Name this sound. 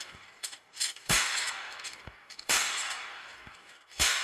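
gunshots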